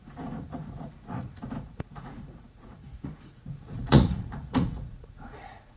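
Irregular knocks and bumps, the two loudest a little past halfway, then near silence.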